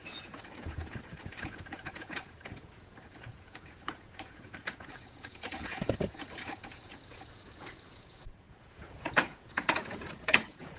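Small irregular clicks, scrapes and metallic taps of a screwdriver and hands working on a steel amplifier chassis while a front-panel connector is unscrewed and its wires are pulled out through the panel, with a few sharper knocks near the end.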